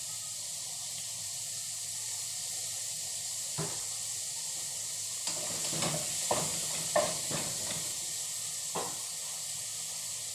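Garlic and onion sizzling in oil in a pot, a steady hiss, with a few clinks and knocks of a spoon against the pot between about four and nine seconds in.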